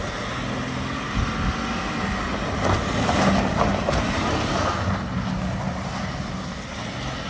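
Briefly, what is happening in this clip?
BMW X6 M50d's straight-six diesel engine running under throttle while the SUV slides in circles on snow, its tyres spinning through the snow, with wind noise on the microphone.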